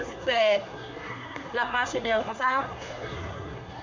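A rooster crowing over a woman's speech.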